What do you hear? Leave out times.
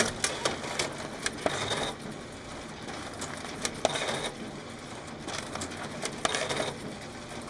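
Photocopier making a run of copies: a steady mechanical whir.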